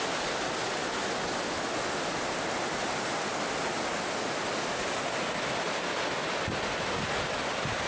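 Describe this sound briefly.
Surf breaking on a sandy beach: a steady, even hiss of waves.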